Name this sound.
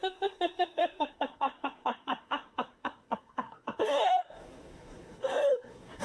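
laughter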